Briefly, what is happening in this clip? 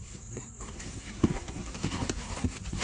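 A cardboard box being opened, with a few light knocks and scrapes of cardboard.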